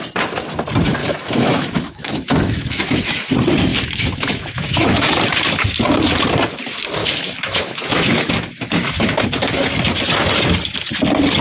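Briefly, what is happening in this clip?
Tarkwa flat stone slabs being lifted off a stacked truck load: irregular clattering, scraping and knocking of stone on stone, with loose chips grinding underfoot.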